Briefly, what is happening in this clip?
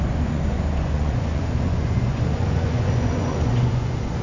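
Steady low rumble of motor traffic, with a faint even engine hum running through it.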